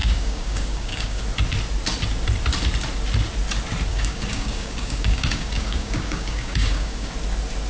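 Typing on a computer keyboard: faint, irregular key clicks, with one louder click about six and a half seconds in.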